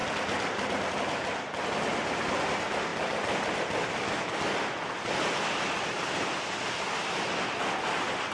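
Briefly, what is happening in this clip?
Fireworks mounted on the Scoppio del Carro cart going off in a dense, rapid, unbroken string of crackles and bangs.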